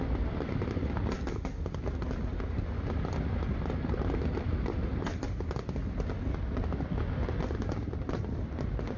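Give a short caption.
Aerial fireworks bursting continuously: a steady low rumble with many sharp cracks and crackles throughout.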